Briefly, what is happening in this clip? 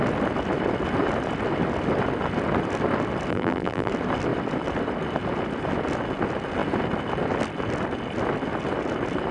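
Steady rush of wind and tyre rolling noise from a track bike riding fast on wooden velodrome boards, picked up by a camera on the front fork, with a faint steady high tone running through it.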